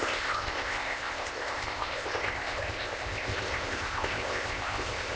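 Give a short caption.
Shallow river flowing: a steady rushing of water.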